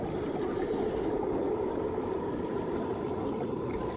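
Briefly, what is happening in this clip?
Swimming-pool ambience heard through a submerged microphone: a steady, muffled wash of noise with faint steady tones running above it.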